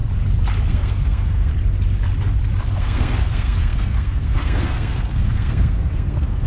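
Wind buffeting the microphone in a steady low rumble, over choppy river water lapping and splashing, which swells twice around the middle.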